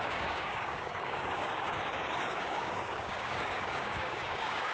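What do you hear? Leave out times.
Surf washing up on a beach.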